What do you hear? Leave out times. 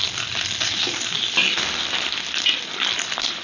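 Cubes of fat sizzling as they fry in a hot kazan, stirred with a metal skimmer that scrapes and clicks against the pan.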